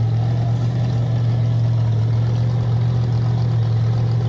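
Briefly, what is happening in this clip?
Supercharged V8 of a 1400 hp Chevy Camaro drag car running loudly at a steady idle.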